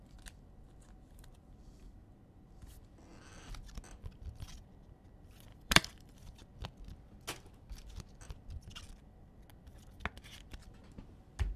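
Basketball trading cards being handled and sorted from a pack: faint scrapes and light clicks, a brief rustle about two and a half seconds in, and one sharper click about five and a half seconds in.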